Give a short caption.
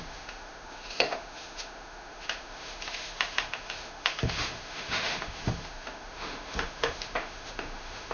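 Scattered light knocks and clicks from handling a corded HiKOKI drill and a wooden block on a cutting mat, as the block is fitted over the drill's chuck collar. The drill is not running.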